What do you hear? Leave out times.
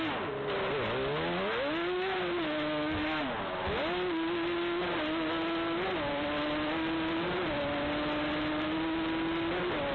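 Stock Yamaha Banshee ATV's twin-cylinder two-stroke engine pulling hard, its pitch climbing in steps through the gears.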